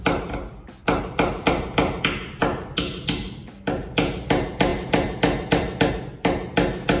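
Hand hammer striking a nail into the wall in a steady run of sharp blows, about three a second, with brief breaks about a second in and again about three and a half seconds in.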